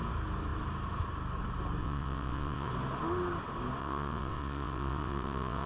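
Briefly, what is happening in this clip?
Jet ski engine running at speed.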